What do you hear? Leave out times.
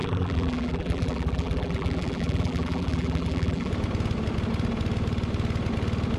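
Toro push mower's Kohler XT675 single-cylinder engine running just after a cold start. It is not yet running well because its automatic choke flap is slow to open.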